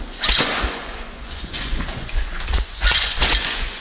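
Airsoft rifle firing repeatedly at balloons, a string of sharp pops and cracks at irregular intervals as shots are fired and balloons burst, with low thumps underneath.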